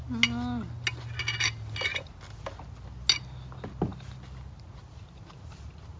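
Close-up eating sounds: a spoon click, a short falling hummed "mm", then wet lip-smacking and chewing clicks from a mouthful of raw salmon salad, thinning out to quieter chewing after about three seconds.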